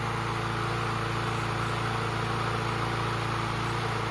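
Walk-behind gas lawn mower's small engine running at a steady speed.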